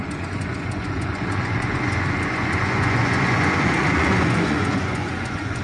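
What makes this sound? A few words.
vehicle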